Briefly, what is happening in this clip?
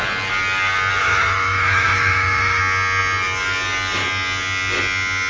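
Electric shaver buzzing.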